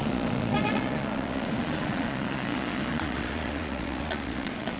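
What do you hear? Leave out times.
Vehicle engine running at a steady idle.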